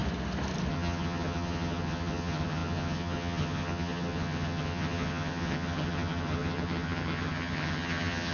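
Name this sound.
diesel locomotive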